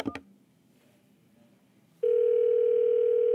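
Avaya 1416 desk phone keypad beeping as the last digits of an outside number are pressed, then after a short pause a steady ringing tone of about two seconds from the phone's speaker: the dialled outside line ringing back.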